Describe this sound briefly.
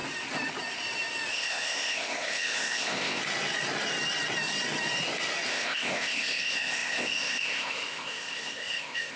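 Electric motor and gear drive of an Axial SCX6 1/6-scale RC rock crawler whining steadily as it climbs over rock, with a couple of sharp knocks from the tyres and chassis on the stone.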